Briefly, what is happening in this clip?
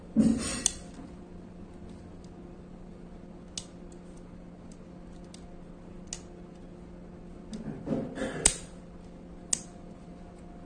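Stainless folding multitool being worked by hand: its blades and tools swing open and shut with sharp metallic clicks as they snap into place, about seven in all.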